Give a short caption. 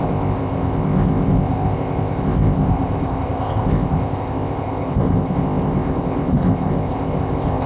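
Inside a Sotetsu 12000 series electric train car, MoHa 12909, with Mitsubishi IGBT-VVVF control, running at steady speed.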